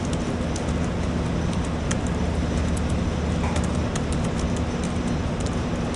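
Computer keyboard being typed on: a scatter of light key clicks in short runs, over a steady low room hum.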